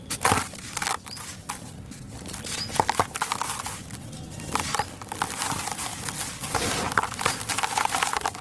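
Dry sand-and-cement lump crunching and crackling as it is squeezed and crumbled by hand, with sharp crunches about half a second and three seconds in. Near the end, gritty powder sifts and pours from the hands.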